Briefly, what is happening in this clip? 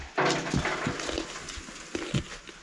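Irregular light knocks and taps.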